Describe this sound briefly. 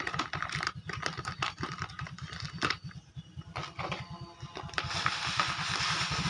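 A plastic packet being handled with crinkles and clicks.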